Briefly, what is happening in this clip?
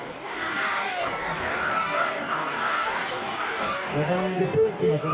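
Several voices talking and calling at once.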